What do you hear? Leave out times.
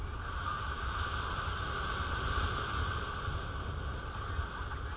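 Wind rushing over the microphone of a paraglider pilot in flight: a steady rush with heavy low buffeting and no break.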